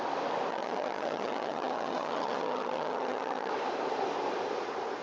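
CSR SDD7 diesel-electric locomotive hauling a passenger train on its approach, a steady running noise that grows louder over the first two seconds and then eases off a little.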